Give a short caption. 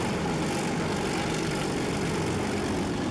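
Twin ALCO WDM-3D diesel locomotives chugging loudly under load, mixed with the clatter of the train's wheels on the rails.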